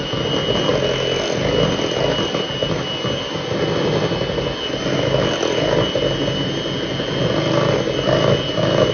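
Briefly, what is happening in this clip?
Electric hand mixer running, its beaters churning through a thick mix of cream cheese and condensed milk.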